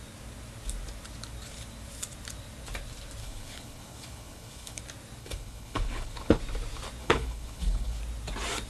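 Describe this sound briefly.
Foil trading-card pack wrappers crinkling and being torn open, with clicks and rustling from handling the cards and their cardboard box.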